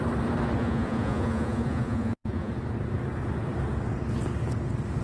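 An engine running steadily with a low hum, under wind and sea noise; the sound drops out for a split second a little over two seconds in.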